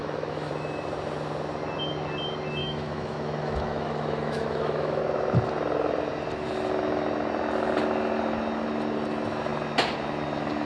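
Steady low mechanical hum, with three short high beeps about two seconds in and a single sharp click near the end.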